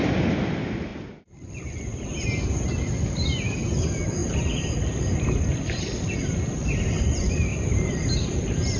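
Steady rushing noise of the beach that fades out about 1.2 seconds in. Then dawn riverside ambience: a continuous high insect trill with small birds chirping in short repeated calls, over a low rushing water background.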